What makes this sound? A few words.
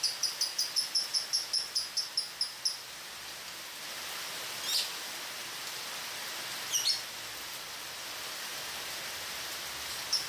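lovebird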